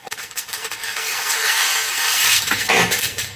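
Baking parchment pulled off its roll with a rising rustle, then torn off with a sharp snap about two and a half seconds in.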